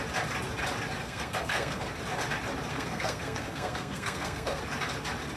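Rain and sleet hitting a tin roof: an irregular run of light ticks and taps over a steady hiss.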